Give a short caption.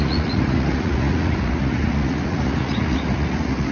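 Outdoor ambience: a steady low rumble, with small birds chirping in short quick runs of high notes several times.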